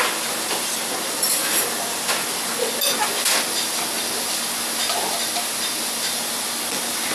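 Light scattered clicks and taps of a kitchen knife and a small spoon against a ceramic plate and a plastic tub as a soft jelly block is cut and topped with sweet beans, the sharpest taps about three and three and a half seconds in. A steady low hum runs underneath.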